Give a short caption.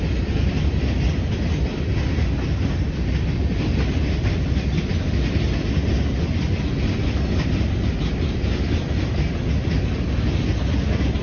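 Freight train of open-top hopper cars rolling past, a steady rumble with clattering wheels over the rail joints.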